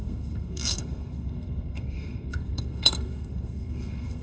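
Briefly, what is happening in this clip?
Socket wrench working the rusty exhaust flange nut off a 1968 Honda CT90's cylinder head: scattered metal clicks, scrapes and clinks.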